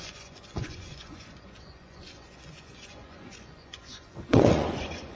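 Wushu athlete's feet striking the competition carpet: a lighter thud about half a second in, then a loud heavy thud near the end as he lands from a jump, its echo trailing off through the hall.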